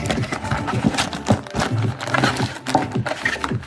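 Cardboard trading-card box being opened and its foil-wrapped card packs tipped out and handled on a table: an irregular run of knocks, taps and crinkles, with one sharper knock about three seconds in.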